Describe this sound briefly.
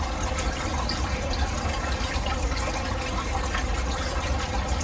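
Steady rain falling, an even, unbroken wash of water sound.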